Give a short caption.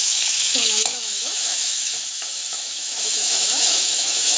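Dried red chillies and chopped onion sizzling steadily in hot oil in a pan.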